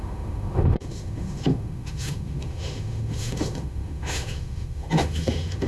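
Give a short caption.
Hands working a car door's window glass and frame: scattered rubbing, light clicks and knocks.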